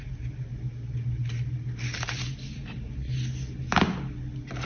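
Paper leaflets and a booklet rustling as they are handled over an open cardboard box, with one sharper tap about three and a half seconds in, over a steady low hum.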